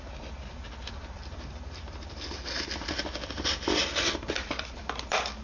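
Small blade of a Gerber GDC Zip Blade keychain knife scraping and cutting through a cardboard card, a run of scratchy strokes starting about halfway in. There is one sharp click near the end.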